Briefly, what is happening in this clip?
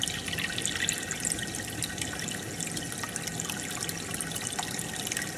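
Aquarium water and air bubbles from an air stone fizzing and splashing steadily at the surface.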